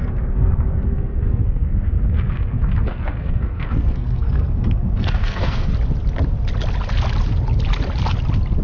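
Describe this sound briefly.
Wind buffeting the microphone in a constant low rumble.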